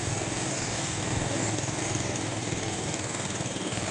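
Small motorbike engine running steadily with a fast, even putter, heard from on board while riding.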